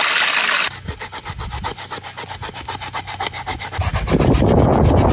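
Tap water pouring into a steel pot, cut off sharply about half a second in. Then a daikon radish is grated by hand on a plastic grater bowl in fast, even rasping strokes, louder from about three and a half seconds in.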